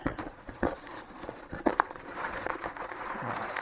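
A cardboard box being handled and rummaged through: a few light knocks and taps as it is shifted, with rustling of packaging inside.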